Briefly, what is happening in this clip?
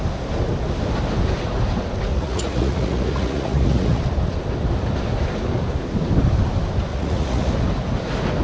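Waves breaking and washing against the granite boulders of a jetty, under a steady low rumble of wind buffeting the microphone.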